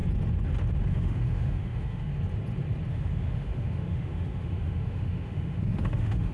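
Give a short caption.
Steady low vehicle rumble at slow driving speed, heard from inside a car's cabin.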